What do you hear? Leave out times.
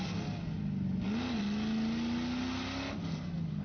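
Mega mud truck's engine revved hard over and over as its big tires spin through deep mud, the pitch rising and dropping back about half a dozen times.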